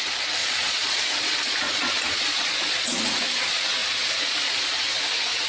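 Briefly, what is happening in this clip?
Marinated fish dropped into a wok of hot cooking oil: the oil bursts into a loud sizzle at once and keeps frying steadily, slowly growing quieter.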